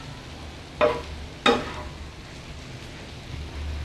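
Metal spatula scraping and knocking against a flat tawa griddle while stirring diced liver frying on it, with two sharp strokes about a second and one and a half seconds in, over a faint sizzle.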